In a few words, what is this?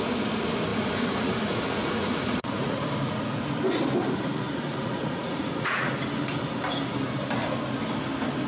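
kitchen noise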